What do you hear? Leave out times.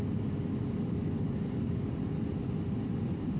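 Cabin noise inside an Airbus A320 descending on approach with flaps extended: a loud, steady roar of airflow and engines with a steady hum.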